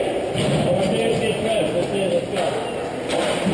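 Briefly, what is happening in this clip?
Indistinct voices talking in the echoing hall of an ice rink, with a few sharp knocks from hockey play on the ice.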